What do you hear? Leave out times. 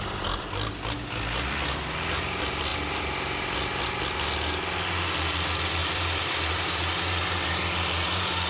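Tractor diesel engine working hard under heavy load.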